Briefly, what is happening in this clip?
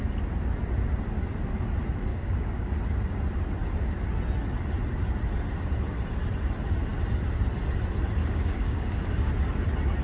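Steady low outdoor rumble with a hiss over it.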